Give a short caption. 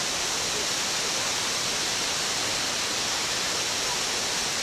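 Waterfalls and a stream rushing far below, heard as a steady, even hiss.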